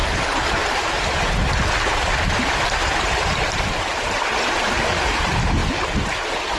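Small freestone stream running over a shallow gravel riffle: a steady rushing of water, with occasional low rumbles on the microphone.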